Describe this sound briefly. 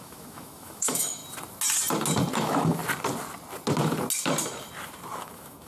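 Sword-and-shield sparring: swords striking wooden round shields with metal bosses and shields clashing, sharp knocks mixed with metallic clinks.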